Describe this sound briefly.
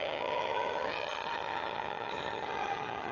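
Handball game in a sports hall: the ball bouncing on the floor amid high-pitched shouts and calls from young players and onlookers, echoing in the hall.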